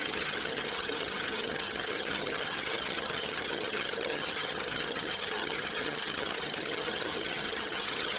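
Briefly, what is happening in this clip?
Film projector running.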